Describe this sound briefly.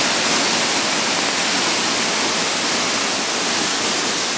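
Fast-flowing river rushing steadily: an even wash of water noise that does not change.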